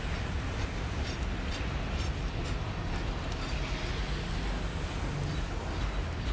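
Autorack freight cars rolling past at close range: a steady, heavy rumble with faint irregular wheel clicks.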